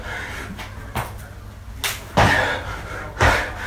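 A person doing burpees on a bare concrete floor: a run of thuds and scuffs as hands and feet land, about five in four seconds. The loudest come a little past the middle and near the end.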